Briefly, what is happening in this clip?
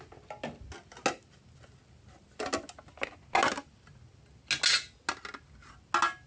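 Hard plastic containers and a nail polish bottle clacking and tapping against a plastic bowl as add-ins are emptied into slime.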